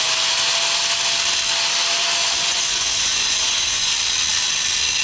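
Angle grinder cutting through a cast aluminum intake manifold: a loud, steady grinding hiss from the wheel in the metal, with a faint motor whine that fades out about three seconds in.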